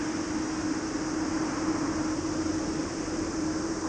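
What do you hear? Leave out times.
Boeing 787-10's jet engines heard from the ground as the airliner climbs out after takeoff, a steady roar that holds level throughout.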